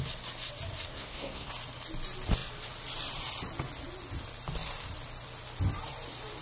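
Breaded cod pieces sizzling steadily in hot oil in a frying pan, with a few knocks of a spatula against the pan as the pieces are turned.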